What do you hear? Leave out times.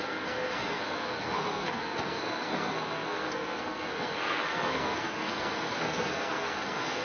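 Dough sheeting line of an automatic croissant production line running: a steady mechanical noise from the rollers and conveyor, with a thin, steady high whine.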